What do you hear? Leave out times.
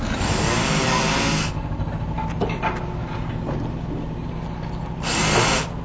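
DeWalt power drill run in short bursts.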